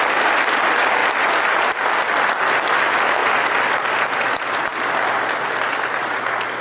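Large crowd applauding in a big hall, a dense steady clapping that tapers off near the end.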